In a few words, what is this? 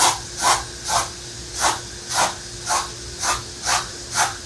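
paintbrush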